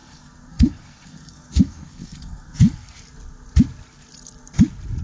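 A catfish clonk driven into the water six times, about once a second. Each stroke gives a deep, rising 'bloop', the call used to draw wels catfish.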